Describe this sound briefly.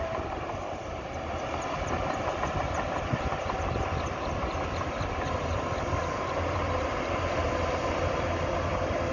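Shantui crawler bulldozer's diesel engine running under load as it pushes dirt, with a steady clatter from its steel crawler tracks.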